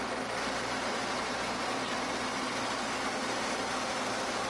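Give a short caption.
Diesel railcar engine running steadily, a constant hum with a few steady low tones.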